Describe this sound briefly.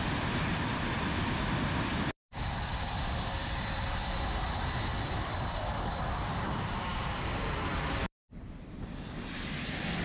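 Twin jet engines of F/A-18 Super Hornet fighters running on the flight deck, a loud steady roar with a high whine over it, broken by three brief cuts.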